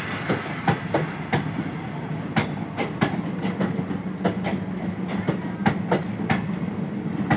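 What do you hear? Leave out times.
Passenger coaches of a departing diesel-hauled train rolling past, their wheels clicking over rail joints again and again over a steady rumble.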